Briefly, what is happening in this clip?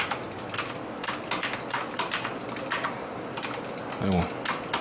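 Computer keyboard typing in short irregular runs of clicks, mixed with mouse clicks.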